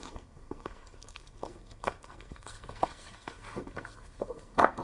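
Paper and box packaging being handled: soft rustles and crinkles of a sheet of paper with scattered light clicks, the loudest rustle near the end.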